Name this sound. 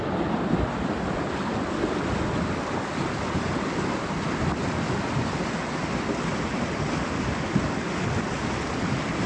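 water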